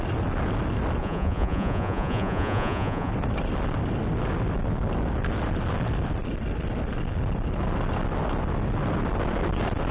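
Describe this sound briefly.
Loud, steady rushing wind noise on a skier's camera microphone during a fast downhill run, mixed with skis sliding over packed groomed snow.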